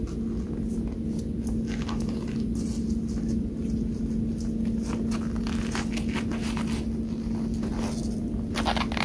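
Snow crunching and clothing rustling as a person climbs along a snow-covered leaning tree trunk, in scattered irregular crunches that grow more frequent near the end. Under it runs a steady low hum.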